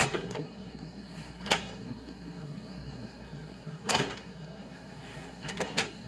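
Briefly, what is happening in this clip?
SANY SY55C mini excavator's diesel engine running steadily while it digs.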